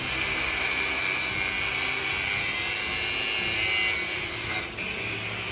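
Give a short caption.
Angle grinder cutting steel.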